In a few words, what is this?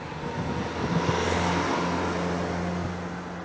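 engine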